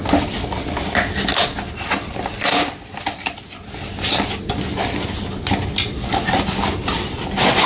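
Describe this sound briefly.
Packaging being handled while a new toilet fill valve is unpacked: crinkling and rustling of a plastic parts bag and paper, with scattered clicks and knocks of plastic parts.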